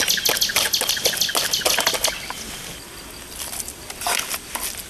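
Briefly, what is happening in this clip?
Birds chirping in short calls.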